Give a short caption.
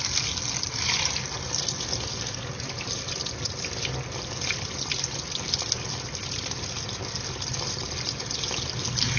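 2012 LG top-load washer filling: streams of water pour steadily into the turning wash basket over the clothes, under a low hum.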